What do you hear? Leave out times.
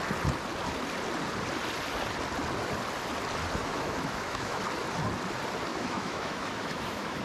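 Packraft on a calm river pool: water lapping and dripping, with scattered light splashes from the paddle.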